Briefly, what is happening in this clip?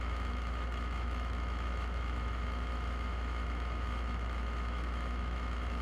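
Air conditioner running at level three: a steady deep hum with a faint steady whine above it.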